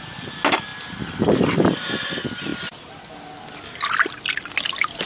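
Shallow water trickling and lapping among shoreline rocks, with a sharp click about half a second in, a burst of low scuffing and knocking soon after, and a run of small crackling clicks near the end.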